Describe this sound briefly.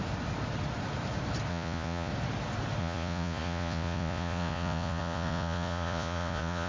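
Claas Lexion 570+ combine harvester working, cutting spring barley with its Vario 750 header: a steady engine and threshing hum with a few held tones.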